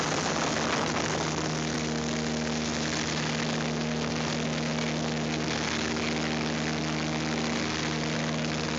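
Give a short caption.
Cabin noise of a Partenavia twin-engine light aircraft in flight: the steady drone of its engines and propellers, several even low hums over a broad rush of air.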